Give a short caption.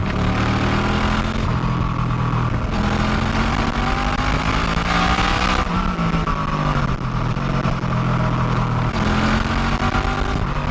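On-board sound of a motorcycle engine repeatedly accelerating and easing off, its pitch climbing and falling several times, over steady wind and road noise.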